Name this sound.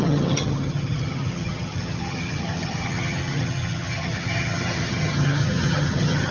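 tapping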